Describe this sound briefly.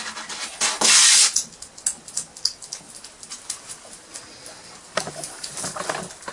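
Birman kittens' paws and claws scrabbling and tapping on a plush cat tub and the floor as they play: scattered light taps and scratches.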